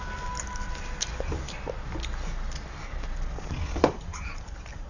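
Scattered light clicks and taps of a spoon and steel mugs being handled on a small table, the sharpest and loudest click about four seconds in, over a low rumble.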